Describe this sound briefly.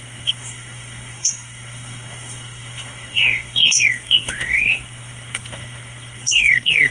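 Green-winged saltator (trinca-ferro) singing.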